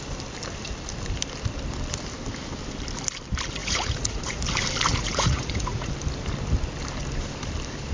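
Wind buffeting the microphone, with a couple of seconds of water splashing from about three seconds in as hands are rinsed in the pond.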